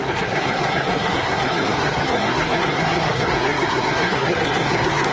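Tractor engine running steadily at idle.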